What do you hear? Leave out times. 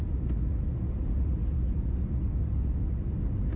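Steady cabin rumble inside an Airbus A321neo airliner, engine and airflow noise, with a faint steady hum above it.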